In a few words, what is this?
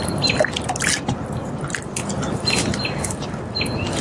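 bird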